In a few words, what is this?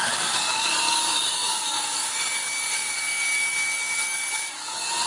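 miter saw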